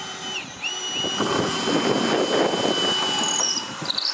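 Cordless drill with a long bit boring a hole through a cedar bench support: a steady high motor whine that dips in pitch just under a second in and climbs straight back. The bit grinds through the wood in the middle of the run, then the whine stops near the end.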